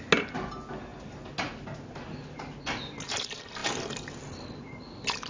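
Water pouring in a thin stream into a stainless steel Instant Pot inner pot full of beef stew, splashing and trickling into the liquid. Several sudden knocks come in between.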